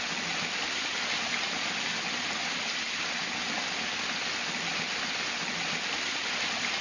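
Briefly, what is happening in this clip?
Steady splashing of many streams of falling water running down a surface.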